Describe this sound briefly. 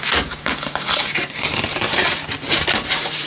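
Stiff oracle cards being handled and laid down on a wooden table: an irregular run of about a dozen sharp flicks, snaps and taps, with papery sliding between them.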